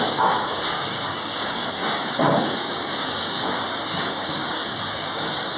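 Whiteboard eraser wiping across the board, a steady rubbing hiss, with a soft knock nearly two and a half seconds in.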